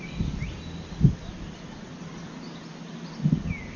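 Small birds chirping in short bursts at the start and again near the end, over a faint outdoor background, with a few low thumps, the loudest about a second in.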